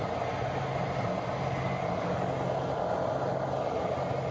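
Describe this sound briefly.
Aircraft cabin noise in flight: a loud, steady drone of engines and rushing air heard inside a small plane, with a low hum underneath.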